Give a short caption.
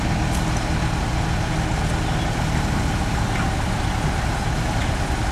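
Backhoe loader's diesel engine running steadily while it digs.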